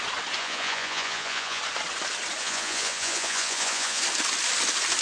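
Small waterfall and stream: a steady rush of falling, splashing water, with a short low rumble near the end.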